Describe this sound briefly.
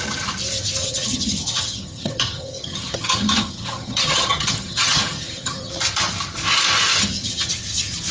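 Hands shaping and stretching soft, floured bread dough: light pats and rubbing of dough between the palms.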